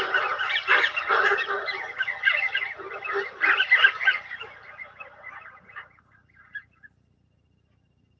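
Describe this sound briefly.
Two short harsh calls from a female American wigeon flying overhead.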